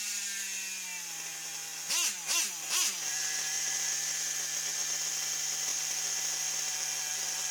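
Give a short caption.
Small nitro glow engine of a radio-controlled buggy: three quick throttle blips.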